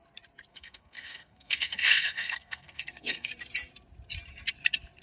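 Paper wrapper being peeled open from a block of Amul butter held over a stainless steel bowl: rustling and scratching in uneven spells, loudest about two seconds in, with small clinks of metal against the bowl.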